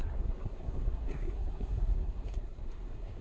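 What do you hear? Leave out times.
Steady low rumble of a vehicle's engine and tyres on pavement, heard from inside the cabin while cruising along a highway.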